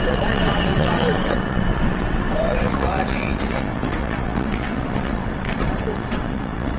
Tupého, Bratislava, Slovakia - Night activity in train yard Bratislava - hlavné
Night activity in train yard Bratislava - hlavné: railway worker with radio stanidng and waiting at rail switches; a train stops, honks the horn and pushes the carriages back, all the commands for the engine engineer can be heard through the radio of the railway worker; commands via station loudspeaker; the worker turns the rail switches; single engine comes and returns back.
Bratislava, Bratislavský kraj, Slovensko, 24 March 2016, 21:33